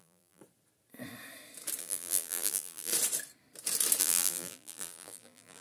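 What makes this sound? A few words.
plastic bag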